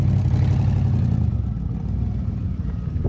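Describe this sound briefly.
Modified off-road truck's engine running loud as the truck pulls away.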